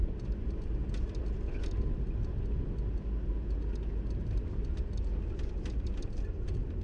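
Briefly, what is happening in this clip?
Vehicle driving on a rough dirt track: steady engine drone and low road rumble.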